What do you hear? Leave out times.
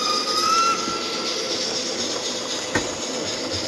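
HO-scale Trix 040D model steam locomotive running with its freight wagons: a steady hiss and rumble of the train on the track.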